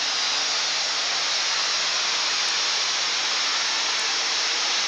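A John Deere super stock pulling tractor's engine running flat out under load as it pulls the sled. It makes a loud, steady wash of noise with no break.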